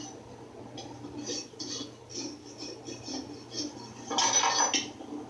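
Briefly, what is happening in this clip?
A farrier's rasp filing the hoof wall and the edge of a nailed-on steel horseshoe.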